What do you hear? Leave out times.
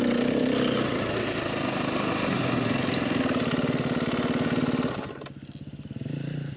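KTM dirt bike engine running under way, its revs rising and falling.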